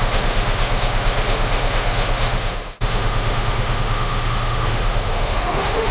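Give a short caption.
ZAZ Tavria four-cylinder engine running steadily in gear with its front wheels jacked up and spinning. In the lower gears the gearbox gives no whine.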